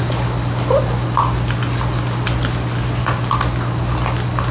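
Vizsla puppies eating dry kibble from a stainless steel bowl: scattered crunches and sharp clicks of kibble and muzzles against the metal, with a few short, high puppy squeaks.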